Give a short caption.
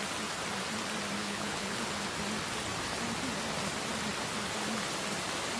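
Steady rain track: an even hiss of falling rain with no breaks. Underneath it, a faint low tone comes and goes.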